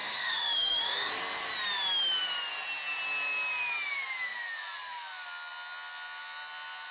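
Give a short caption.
Vacuum cleaner universal motor run from a variac straight to its brushes, its whine rising and falling again and again as the voltage is turned up and down, over a steady rush of air and brush sparking as it is overdriven to burn out the commutator.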